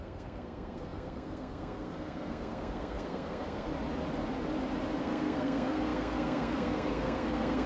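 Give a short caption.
Aria Express cable-hauled people-mover tram pulling into the station behind glass platform doors, its steady running hum growing louder as it arrives.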